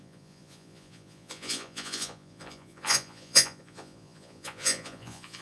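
Metal kitchen utensils clattering and clinking in three short bursts while someone hunts for a potato masher. The loudest is a sharp clink nearly three and a half seconds in.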